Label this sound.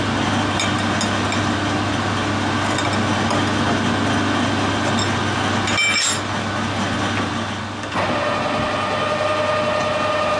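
metal lathe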